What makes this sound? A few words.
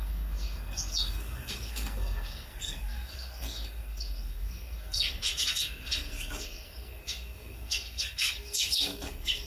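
bird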